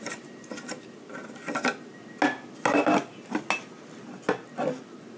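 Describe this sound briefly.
Hookah being handled and set into a slatted stand, its hard parts clinking and knocking irregularly.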